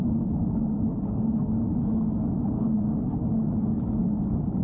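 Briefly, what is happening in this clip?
Wind buffeting the microphone of a bicycle-mounted camera while riding, a loud steady low rumble, with a few faint ticks.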